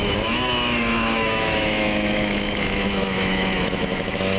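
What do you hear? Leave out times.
Kawasaki 150 RR's two-stroke single-cylinder engine under way, its pitch climbing and dropping back several times as the bike accelerates and eases off through the bends. The bike is in its stock run-in period.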